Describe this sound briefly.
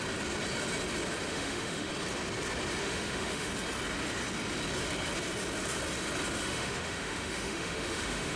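Freight train boxcars rolling steadily past, steel wheels clacking over the rail joints above a continuous loud rumble.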